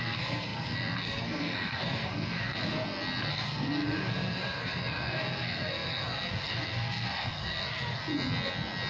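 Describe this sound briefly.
Electric hair clipper running steadily with a constant buzz as it is passed through hair on the head.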